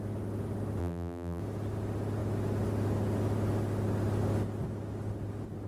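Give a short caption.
Wooden river boat's engine running steadily under way, a loud, even drone.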